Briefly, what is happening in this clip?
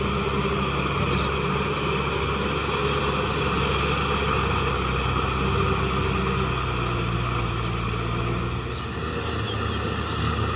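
Farm tractor's diesel engine running steadily under load as it works a flooded, muddy field, a continuous low drone.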